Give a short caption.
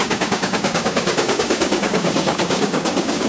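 Two 4-6-0 steam locomotives, LNER B1 61306 'Mayflower' and LMS Black Five 44871, working hard up a steep climb.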